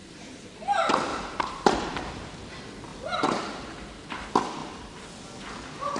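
Tennis rally on a clay court: racket strikes on the ball about every one and a half seconds, the sharp hits alternating with a player's short grunts on her own shots.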